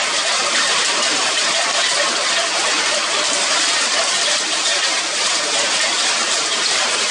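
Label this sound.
hail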